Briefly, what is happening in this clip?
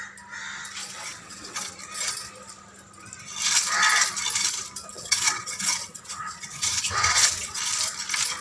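Fish scales being scraped off by drawing the fish against a boti, the upright curved floor blade.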